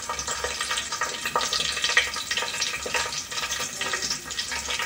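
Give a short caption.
Whole spices (bay leaves and cinnamon) sizzling faintly in hot oil in an aluminium pressure cooker, with scattered small crackles.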